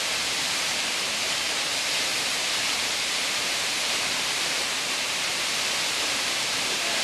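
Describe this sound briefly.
Kegon Falls, a tall waterfall, giving a steady, even rush of falling water.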